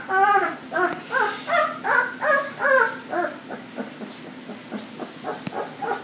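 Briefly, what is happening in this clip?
Young puppies whimpering and squealing.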